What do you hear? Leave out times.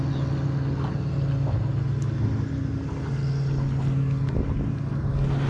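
Small outboard motor on a jon boat running steadily at low speed, a constant low hum.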